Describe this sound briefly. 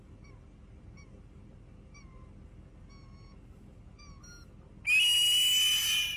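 Bald eagle calling.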